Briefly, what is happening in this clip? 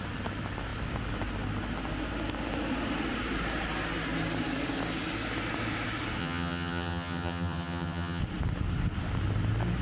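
Light rain and street traffic on wet roads: a steady rain hiss, with the swish of car tyres on wet asphalt swelling and fading a couple of times over a low traffic rumble.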